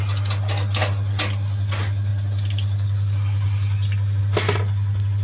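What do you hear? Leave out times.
A steady low hum throughout.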